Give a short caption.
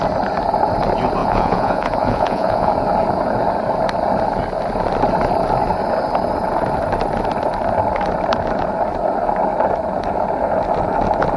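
Bicycle rolling along a rough dirt and gravel road: a steady rush of tyres and air, broken by frequent sharp rattles and knocks as the bike jolts over the bumps.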